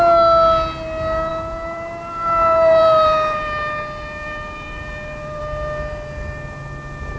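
Electric RC MiG-35 model jet flying past, its motor and fan giving a high whine of several steady tones. The whine swells about half a second in and again near three seconds, then drops slightly in pitch and fades as the jet moves away.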